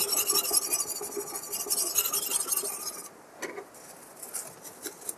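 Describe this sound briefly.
Sharpening stone of a guided knife-sharpening system rubbing along the edge of an M390-steel chef knife in a continuous rasp.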